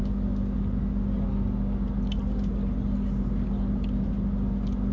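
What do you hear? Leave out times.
Passenger train running along the track, heard from inside the carriage: a steady rumble with a constant low hum and a few faint clicks.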